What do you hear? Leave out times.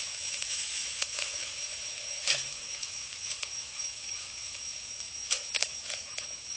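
Beef omasum sizzling on the wire net of a charcoal shichirin grill, a steady hiss broken by many sharp crackles and pops, with metal tongs clicking against the grill as the pieces are turned.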